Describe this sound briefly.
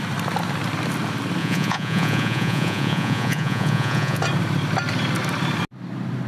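A wooden spoon stirring a metal pot of simmering broth, knocking against the pot in a run of quick clicks. A rooster crows in the background.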